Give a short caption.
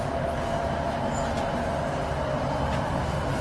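Class 156 diesel multiple unit standing with its underfloor diesel engine idling, a steady low hum heard from inside the carriage.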